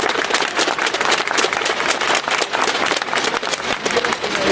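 Crowd noise in a large sports hall: many people clapping in quick, irregular claps, mixed with a murmur of voices.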